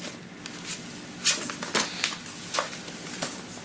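Paperback book being handled: several short paper rustles and soft knocks at irregular moments, over a steady low hum.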